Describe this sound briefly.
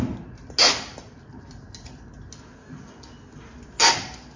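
Handling of glassware and small decorations on a kitchen counter.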